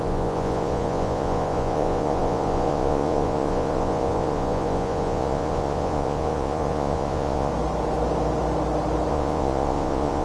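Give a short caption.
Diesel locomotive engines running steadily.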